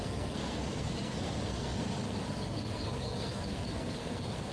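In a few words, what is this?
ambient noise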